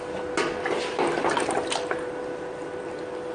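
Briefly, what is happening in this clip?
Hot melted butter ladled over a round metal tray of unbaked baklava: liquid pouring and dripping, with three sharp clinks of the steel ladle against the butter pot and tray.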